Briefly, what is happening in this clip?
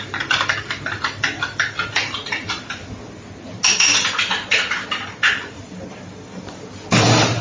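A metal spoon stirring a drink in a small glass tumbler, clinking quickly and lightly against the glass.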